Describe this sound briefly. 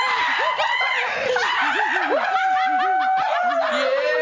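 Several people laughing and squealing with excitement, many voices overlapping.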